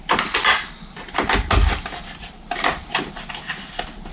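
Short plastic clicks and knocks of a six-cell NiMH battery pack being handled and pushed into the battery compartment of a toy-grade RC excavator's plastic chassis. A few clusters of sharp clicks, the loudest just over half a second in, fading out in the last second or so.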